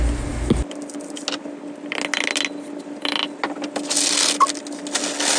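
Loose glitter shaken from a small jar onto a glue-coated glass and parchment paper: faint scattered rattles, light taps and brief rustles.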